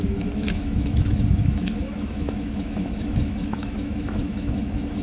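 Wind rumbling unevenly on the camera microphone, with a faint steady hum and scattered small clicks.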